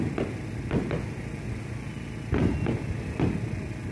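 Aerial fireworks bursting in a rapid series of bangs, about seven in four seconds with a short lull in the middle, each followed by a low rumbling echo.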